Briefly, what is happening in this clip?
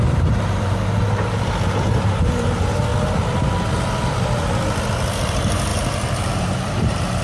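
Heavy diesel engines of a Hino Mega 500 dump truck and a Caterpillar tracked excavator running steadily while they work in soft dirt. There are occasional sharp knocks and a few short whines that rise and fall.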